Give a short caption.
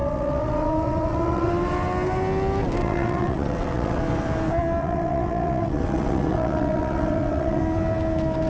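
Kawasaki ZX-10R sportbike's inline-four engine running at highway speed.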